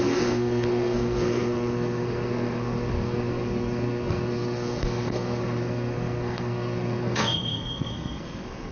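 Steady electrical mains hum from a household appliance that cuts off with a sharp click about seven and a half seconds in, leaving a brief fading high ring. A few light ticks come shortly before it stops.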